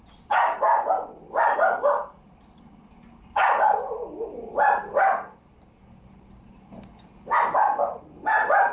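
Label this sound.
dog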